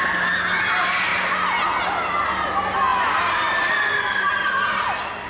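A group of children shouting and cheering at once, many high voices overlapping, easing off a little near the end.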